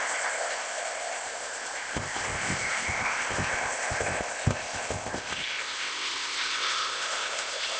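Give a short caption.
Lionel O gauge model freight train running steadily around three-rail track, its wheels and electric motor making a continuous mechanical running noise.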